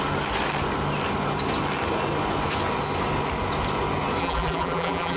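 Steady rolling and wind noise of a tandem bicycle being ridden, with short bird chirps twice, about one and a half and three and a half seconds in.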